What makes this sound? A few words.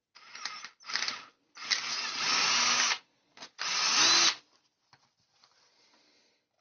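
cordless drill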